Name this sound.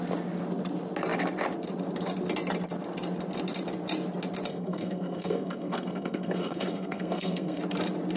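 ratchet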